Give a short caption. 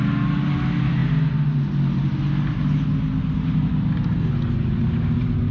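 GT race car engines running at speed along the track, their pitch rising and falling as the cars accelerate and shift.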